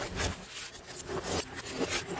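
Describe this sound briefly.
Steel case of a Dell desktop computer scraping, rubbing and clattering against a wooden desk as it is tipped and handled, a busy run of knocks and scrapes. The audio is played in reverse.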